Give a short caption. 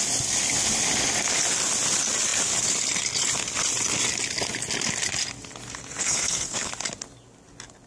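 Foam packing peanuts rustling and crunching as a hand digs through a box full of them, with a couple of short pauses.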